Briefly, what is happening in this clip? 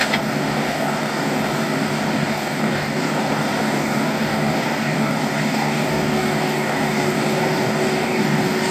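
Toro Groundsmaster 3500-D ride-on rotary mower's diesel engine running steadily as the mower is driven slowly.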